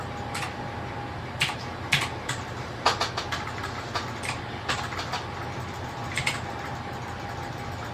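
Pencil drawing on paper: irregular short strokes and taps of the lead on the sheet, a few louder ones in the first half, over a faint steady hum.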